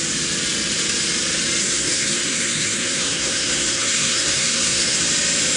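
Toyota Land Cruiser 70 working slowly through deep mud: a steady mechanical drone with a lot of hiss, gradually getting louder.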